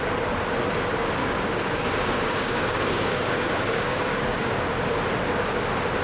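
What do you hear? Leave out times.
Steady rush of wind and sea with a steady hum running through it.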